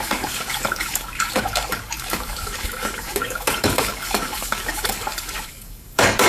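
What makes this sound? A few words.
water tap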